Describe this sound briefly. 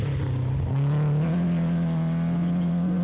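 Rally car engine running hard at high revs.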